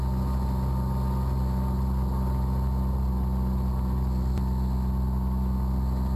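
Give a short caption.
Engine of a side-by-side utility vehicle running steadily while driving, heard from inside its open cab.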